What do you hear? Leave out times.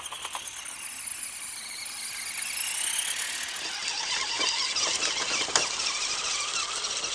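Small RC truck's 130-size brushed electric motor and gears whining, rising and falling in pitch as it drives. This gives way to the rustle of its tyres over leaves and gravel.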